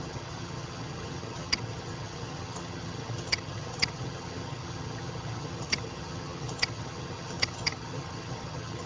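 About eight sharp, separate clicks of computer controls, irregularly spaced with some in quick pairs, over a steady low hum.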